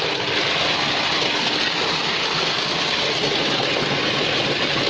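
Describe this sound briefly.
Automatic rice washing machine running steadily, its motor humming while wet rice and water gush from the outlet pipe and splash into a tub of water.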